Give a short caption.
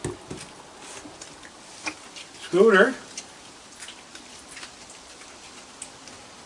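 Raccoons eating dry kibble on a wooden deck: soft, scattered crunching and clicking.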